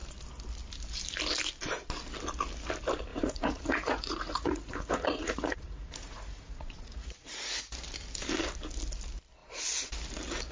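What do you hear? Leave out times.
Close-miked eating sounds: slurping and chewing black bean noodles, and biting and chewing a glazed roast chicken leg, with many quick, irregular wet clicks and smacks.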